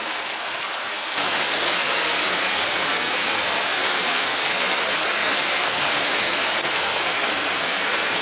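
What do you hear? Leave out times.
Waterfall.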